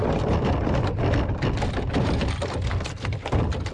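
A freshly shot carp thrashing in the wet bottom of a canoe: a dense, irregular run of slaps, knocks and splashing against the hull that cuts off suddenly near the end.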